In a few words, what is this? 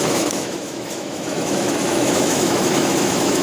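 cotton gin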